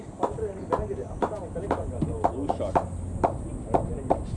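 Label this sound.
clapping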